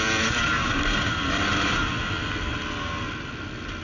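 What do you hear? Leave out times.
Dirt bike engine revving up and down as it is ridden around a motocross track, its pitch rising through each gear and dropping off between, over a steady rush of noise.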